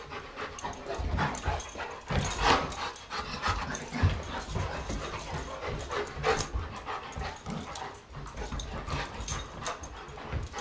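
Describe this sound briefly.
A Bernese Mountain Dog and a short-coated tan dog play-wrestling, with irregular scuffling, knocks and bumps and dog vocal noises.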